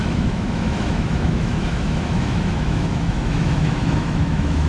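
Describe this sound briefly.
Wind buffeting the microphone over a low, steady rumble of a ship under way, with the wash of the sea beneath it.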